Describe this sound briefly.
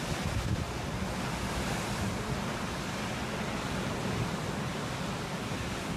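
Lake Michigan waves washing against an icy shoreline, a steady rushing surf.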